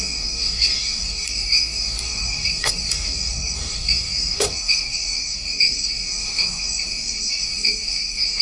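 Crickets chirping steadily, a high trill that swells in a regular beat. A few light clicks of tableware land over it, the sharpest about four and a half seconds in.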